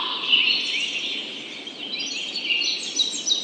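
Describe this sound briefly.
A chorus of several songbirds chirping and singing in dense, overlapping phrases.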